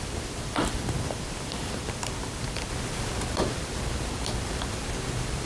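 Light metallic clicks and ticks from a Phillips 00 precision bit driver unscrewing the small screws that hold an original MacBook Air's battery in place. There are about seven scattered clicks, the two loudest about half a second in and just past the middle.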